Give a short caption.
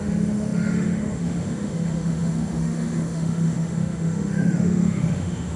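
Steady low hum of a running motor vehicle engine, with a few faint high bird chirps over it.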